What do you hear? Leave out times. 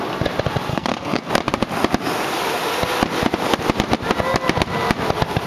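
Fireworks finale.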